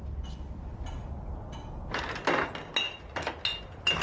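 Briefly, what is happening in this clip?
Empty glass bottles clinking against each other as they are handled in plastic crates.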